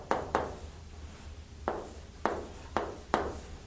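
Chalk striking and dragging on a chalkboard as lines of a diagram are drawn: about eight sharp clicks at uneven intervals, with faint scraping between them.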